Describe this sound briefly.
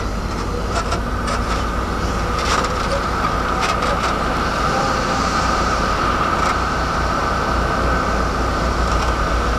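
Volvo EC210DL excavator's diesel engine running steadily under working load with a steady high whine.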